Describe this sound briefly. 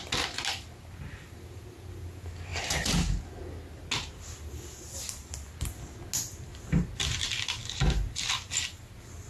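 Small plastic Lego pieces clicking and clattering as they are picked from a loose pile and pressed together by hand, in irregular short clicks with faint rustling between them.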